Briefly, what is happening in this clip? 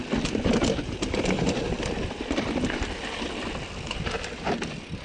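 Mountain bike descending a dirt and rock trail: continuous tyre noise on the dirt, with frequent short rattles and knocks from the bike over rocks and roots.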